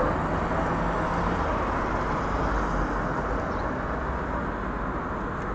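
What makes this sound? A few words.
traffic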